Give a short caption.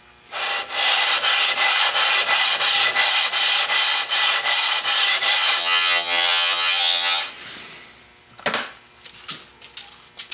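Cast-iron side of an old Record trying plane rubbed back and forth on wet 100-grit wet/dry abrasive paper, dressing the rough side flat.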